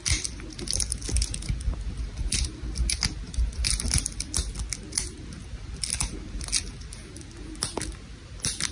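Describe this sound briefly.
A Multipick Elite 6 Mountain rake working in the TSA 007 lock of a small metal combination padlock to rake it open.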